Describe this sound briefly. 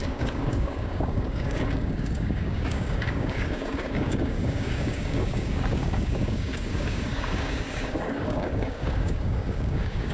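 Wind rushing over the microphone during a fast mountain-bike ride, with a constant dense rattle and clicking from the bike over rough trail.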